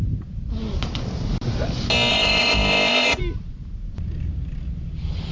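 A vehicle horn blares once, steady and a little over a second long, about halfway through, over a low rumble of wind on the microphone.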